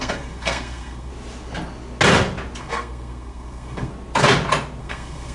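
A kitchen door shuts with a sharp bang about two seconds in, the loudest sound here, followed by a softer clatter of knocks a couple of seconds later and a few light clicks.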